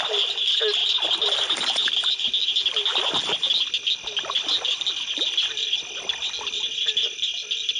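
Frog chorus of cricket frogs and barking tree frogs: a dense, fast high clicking trill over a low call repeated about twice a second. Rustling of grass and water about one and a half to three and a half seconds in.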